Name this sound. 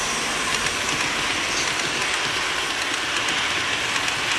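model train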